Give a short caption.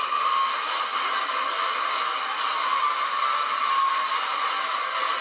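Computer speakers playing a mashup of many video soundtracks at once, picked up by the camera as a loud, steady, distorted wash of noise with no clear beat.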